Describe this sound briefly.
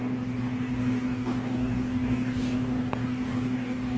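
Steady mechanical hum with a low drone.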